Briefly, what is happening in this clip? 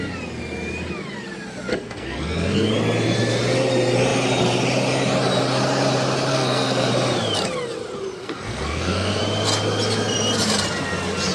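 Heavy diesel engine of an earthmoving machine working, revving up, holding and dropping back again several times, its pitch rising and falling with each cycle.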